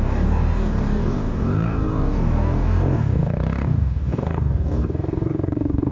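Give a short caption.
ATV engines revving hard through mud and water, rising and falling in pitch, over several edited clips.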